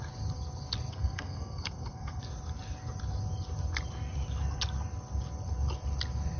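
A person chewing grilled squid close to the microphone, with irregular sharp mouth clicks every half second or so over a low, uneven rumble of jaw movement.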